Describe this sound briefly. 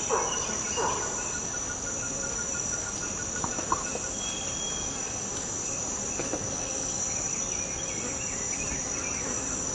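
A steady, high-pitched chorus of forest insects, one continuous shrill buzz.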